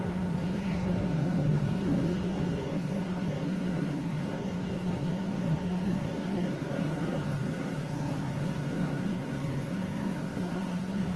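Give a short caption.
Plastic pelletizing line running: electric drive motors and the extruder working together in a steady, unchanging hum, with a strong low drone and several steady higher tones over it.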